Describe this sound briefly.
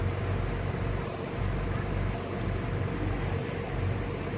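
A boat's engine running steadily under way, with wind buffeting the microphone.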